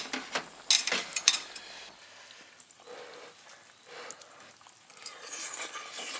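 Metal ladle and utensils clinking against a ceramic bowl and a pot as hot pot is served: a quick run of sharp clinks in the first second and a half. Softer clatter of chopsticks and spoon follows as the food is eaten.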